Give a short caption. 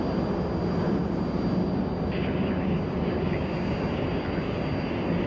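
Boeing 737 jet engines running at high power, as on a takeoff roll: a loud, steady rumble with a constant high whine over it.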